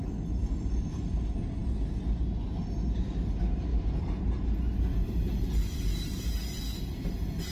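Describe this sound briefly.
Loaded freight train's covered hopper cars rolling past close by: a steady heavy rumble of steel wheels on rail.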